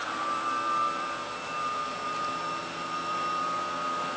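Steady machine hum with a high, constant whine running through it.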